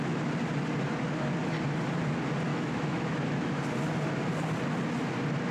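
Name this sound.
machine noise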